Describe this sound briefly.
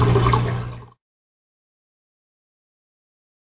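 Water trickling and dripping steadily through a sand-tank groundwater model, over a steady low hum.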